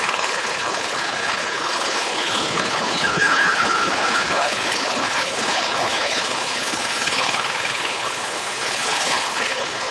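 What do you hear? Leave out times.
Busy street traffic heard from a moving scooter: steady wind and road noise with engines running.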